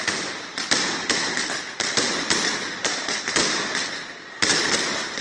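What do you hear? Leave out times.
A batteria, a chain of firecrackers strung along a line of poles, going off in rapid succession.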